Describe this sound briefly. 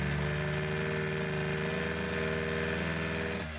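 Yamaha Pop Gal moped's two-stroke engine revved and held at high revs.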